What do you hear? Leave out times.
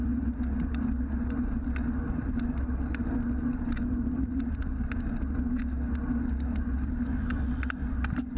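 Steady rumble of wind and road noise picked up by a bicycle handlebar-mounted camera while riding, with a constant low hum and scattered sharp clicks, over road traffic alongside.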